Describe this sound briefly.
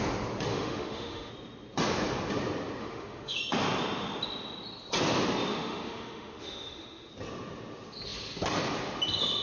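Badminton rally in a large reverberant hall.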